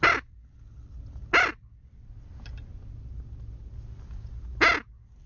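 Duck call blown in short, loud single quacks, four in all, with a long pause between the second and third, calling to ducks that are approaching the blind.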